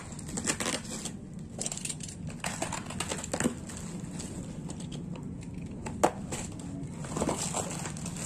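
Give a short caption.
Bubble wrap and plastic film crinkling and crackling in irregular bursts as tape-wrapped packaging is cut and pulled off an exhaust pipe, with a few sharp clicks.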